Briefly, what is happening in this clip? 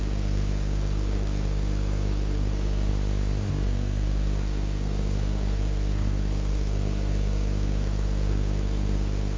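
Steady electrical hum with many overtones over a bed of even hiss, with no room sound at all: camcorder audio recorded with the microphone unplugged.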